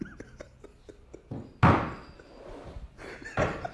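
A man laughing in short, uneven bursts. The loudest is a sudden burst about two seconds in, among small clicks and knocks.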